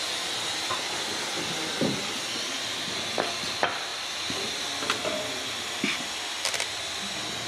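Steady hiss of a vacuum drain canister sucking transmission oil out of a dozer's transmission, with a few short metallic clicks from a ratchet working a final-drive plug.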